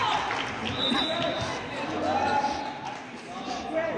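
Voices of players and spectators echoing around a school gymnasium, with one sharp volleyball impact about a second in.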